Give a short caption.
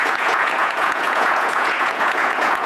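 Audience applauding.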